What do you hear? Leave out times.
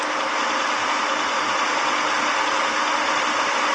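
Car's carbureted petrol engine idling steadily with the air cleaner off, being checked after a carburetor cleaning for a smooth idle.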